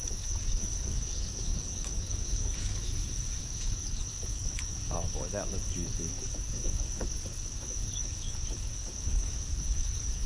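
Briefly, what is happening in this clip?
Insects shrilling in one steady high note, over a constant low rumble, with a few sharp clicks now and then.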